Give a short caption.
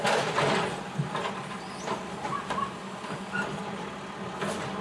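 Mack automated side-loader garbage truck's diesel engine running while its hydraulic arm grabs and tips two wheeled garbage carts, with repeated clatters and bangs of the carts and lids and hissing air brakes.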